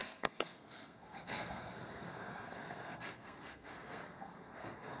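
A loud, sharp breath close to the microphone at the start, followed by a few clicks of handling on a handheld camera over a steady hiss.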